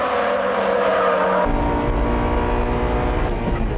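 Honda Integra Type R engines, 1.8-litre B18C VTEC four-cylinders, running at high revs on track. About one and a half seconds in, the sound switches abruptly to one engine heard from inside its cabin, fuller and deeper.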